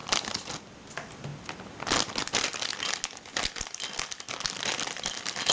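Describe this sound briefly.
Thin plastic polybag crinkling in the hands as it is cut open with scissors, in irregular short crackles coming in clusters.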